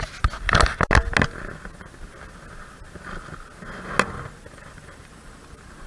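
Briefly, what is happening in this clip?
Handling noise close to the microphone: sharp knocks and clicks from a baitcasting rod and reel being worked.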